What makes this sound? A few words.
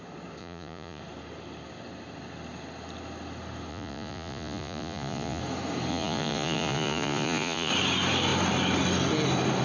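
truck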